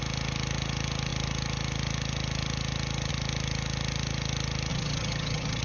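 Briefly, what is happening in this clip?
Robin EY20 single-cylinder petrol engine of an Iwata SUE-222P air compressor being pull-started: a few clicks.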